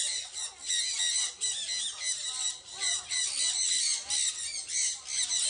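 A flock of sun conures screeching: many shrill, overlapping squawks in rapid, unbroken bursts.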